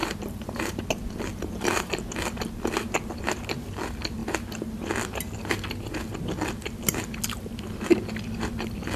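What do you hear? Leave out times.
A person chewing a mouthful of fresh vegetable salad, a rapid run of small crunches.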